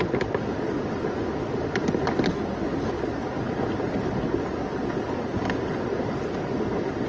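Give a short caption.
Steady rush of a flowing mountain stream.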